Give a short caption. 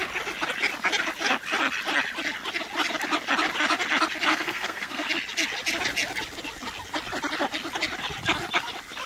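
A flock of mallards quacking, many calls overlapping in a continuous chatter.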